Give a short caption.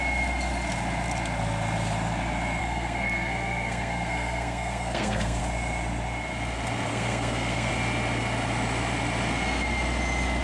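Diesel engine of a wheeled Sennebogen excavator running steadily, rising and falling as the hydraulics take load.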